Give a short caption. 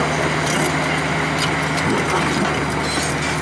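Komatsu PC200 hydraulic excavator's diesel engine running steadily while it digs and loads dirt into a dump truck, with scattered knocks and clunks from the bucket and dirt.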